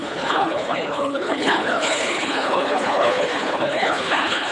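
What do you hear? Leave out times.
Many voices chattering at once: a steady, fairly loud babble of talk with no singing or instruments.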